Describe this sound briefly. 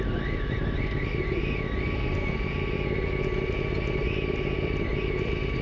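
Side-by-side UTV engine running steadily under way.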